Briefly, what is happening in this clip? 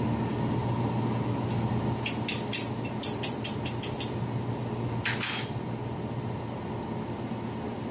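Steady machinery drone with a constant hum, typical of a ship's engine-room workshop.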